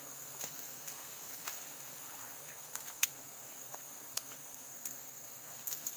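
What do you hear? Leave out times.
Steady high-pitched insect chorus from the forest, with scattered sharp snaps, clicks and rustles of twigs and leaves as someone shifts about among the branches.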